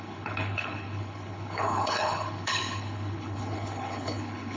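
A metal spoon clinking against a glass mixing bowl: three light clinks about half a second in, then two sharper, ringing clinks about two and two and a half seconds in.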